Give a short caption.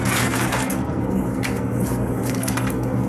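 Hands handling thawed roasted red peppers, plastic zip-top freezer bags and glass mason jars: plastic rustling, soft wet squishing and light taps and clinks against the glass.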